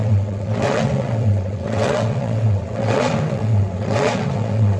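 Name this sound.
motorcycle engine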